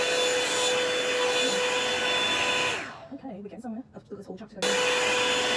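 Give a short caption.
Revlon hot-air brush dryer running with a steady whine and rush of air.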